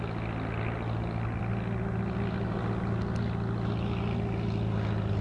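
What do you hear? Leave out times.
Cessna 140's propeller-driven flat-four engine running as the plane comes in low and lands.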